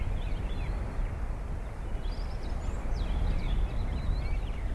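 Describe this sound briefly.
Wind buffeting an outdoor microphone with a steady low rumble.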